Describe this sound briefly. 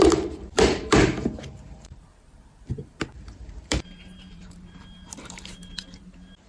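Close-up food-prep handling sounds in short separate takes.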